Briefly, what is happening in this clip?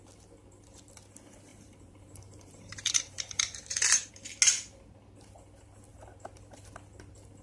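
Plastic shrink wrap on a cardboard toy box being cut and torn open by hand.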